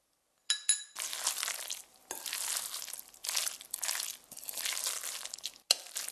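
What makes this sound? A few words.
spoon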